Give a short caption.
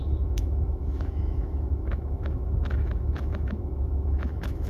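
Steady low background rumble.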